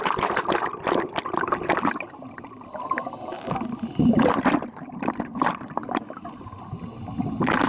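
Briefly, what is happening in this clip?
Scuba regulator exhaust underwater.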